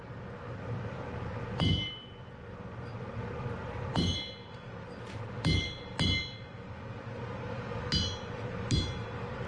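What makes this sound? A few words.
hammer and anvil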